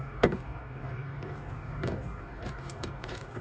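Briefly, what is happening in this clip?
Griptape being worked onto a skateboard deck: hands pressing and rubbing the sheet, and a hand tool scraping along the deck's edge, in irregular scrapes and small clicks.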